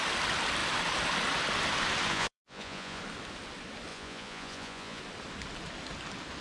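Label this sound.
running water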